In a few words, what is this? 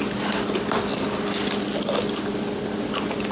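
chewing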